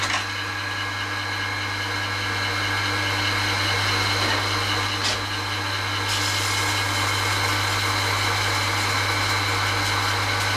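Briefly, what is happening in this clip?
Homemade slow-speed bench grinder running with a steady low electric-motor hum, its wheel grinding a chipped tungsten lathe bit.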